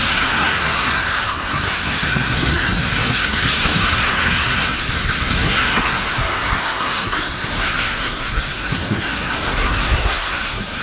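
Wind buffeting the microphone with a continuous hiss of skis sliding and turning on snow during a downhill run on touring skis.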